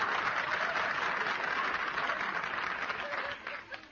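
Studio audience laughing and applauding after a punchline, dying away about three and a half seconds in.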